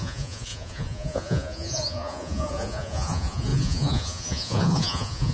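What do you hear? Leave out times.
English bulldog puppies play-fighting in dry grass clippings.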